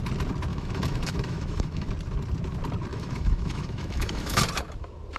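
Wind buffeting the microphone, a fluttering low rumble, with scattered light knocks and a short hiss about four seconds in.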